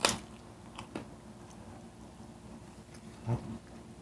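Close-up eating sounds: a sharp crunch from biting crispy fried food about a quarter second in, a few smaller clicks of chewing around a second later, and a short low thump near the end.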